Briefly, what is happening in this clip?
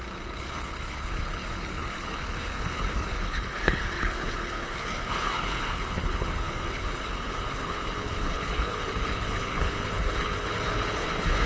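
Racing kart engine running at speed, its pitch slowly rising and falling through corners and straights, heard from an onboard camera with heavy wind and chassis rumble over it.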